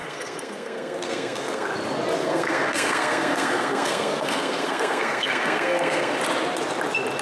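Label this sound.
table tennis ball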